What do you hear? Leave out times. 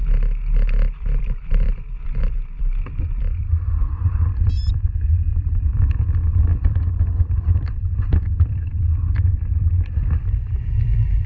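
Mountain bike ridden over a rough, leaf-strewn forest trail, heard through a bike- or body-mounted action camera: a steady low rumble of wind and jolting on the microphone, with the bike's rattles, clicks and knocks as it bumps over the ground.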